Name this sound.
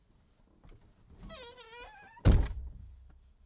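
car door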